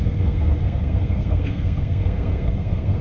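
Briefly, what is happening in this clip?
Airbus A320 cabin noise on the approach: a steady low rumble of engines and airflow heard through the fuselage, with a faint steady hum above it.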